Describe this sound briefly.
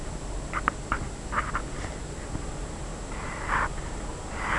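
Pen drawing straight lines on paper.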